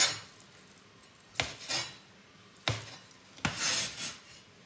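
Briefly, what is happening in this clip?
Kitchen knife cutting cooked lamb tripe.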